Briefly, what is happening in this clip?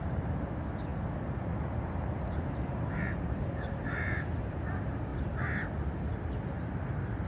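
Crows cawing: a few faint caws.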